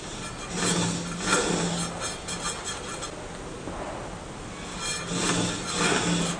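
Wood lathe running in two short bursts, each with a steady low motor hum. A pencil held against the turning wooden blank makes a scratchy rubbing as it marks rings around it.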